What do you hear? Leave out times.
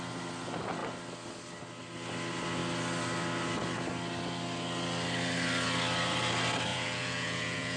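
Small motorboat's engine running steadily under way, an even droning note.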